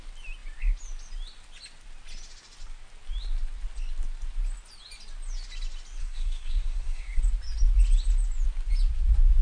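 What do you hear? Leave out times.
Several garden birds chirping and calling in short, scattered notes, over a low rumble that swells and fades throughout.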